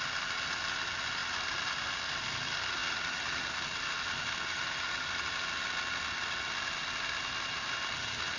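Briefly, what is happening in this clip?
CNC mini mill spindle running, its small end mill cutting into a brass disc: a steady whine of several tones over a hiss.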